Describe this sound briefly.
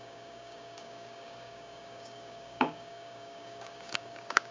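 Pour-over coffee preparation: ground coffee rustles into a paper filter in short hissing pours.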